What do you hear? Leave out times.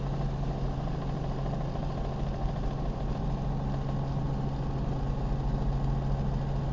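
Helicopter cabin noise in cruising flight: the steady drone of the engine and rotor, dominated by a strong, even low hum.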